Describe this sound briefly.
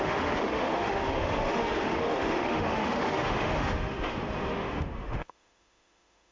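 Freight train of open goods wagons passing through a station at speed: wheels rumbling and clattering on the rails.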